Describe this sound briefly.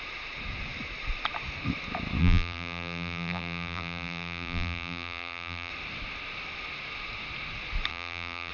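River water rushing over rocks and small rapids, heard at water level.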